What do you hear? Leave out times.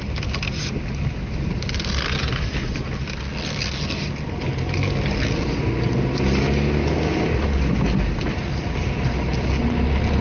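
Car driving on a paved country road, heard from inside the cabin: steady engine and tyre rumble.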